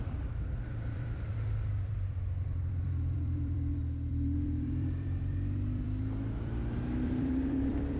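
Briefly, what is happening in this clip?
Wind buffeting on a helmet-mounted camera at road speed, over the BMW R1150R's boxer-twin engine, whose note rises in pitch several times as it accelerates.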